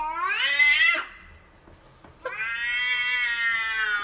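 Domestic cat meowing: a meow that rises in pitch and breaks off about a second in, then after a short pause a long, drawn-out meow starting a little past halfway.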